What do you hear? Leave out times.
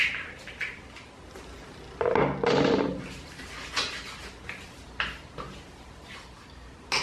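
Skincare sounds in a small tiled room: hands rubbing together and patting skin, broken by a few sharp clacks of hard items knocking or being set down.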